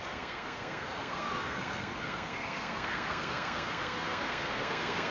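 Sea surf washing up a shallow beach, a steady rush of foaming water that grows a little louder towards the end, with a few short high cries over it.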